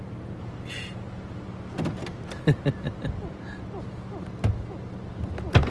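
Car engine idling, heard from inside the cabin as a steady low hum, with scattered sharp clicks and knocks, the loudest near the end.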